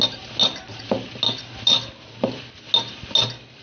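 Bangles on a wrist clinking against each other and the steel bowl as a hand mixes dry ragi flour with chopped drumstick leaves and onion: about eight sharp clinks, roughly two a second, some with a short high ring.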